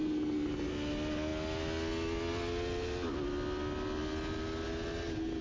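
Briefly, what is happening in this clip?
Aprilia RSV4 Factory's V4 engine under way.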